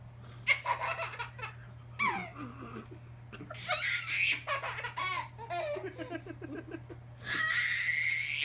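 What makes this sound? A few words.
baby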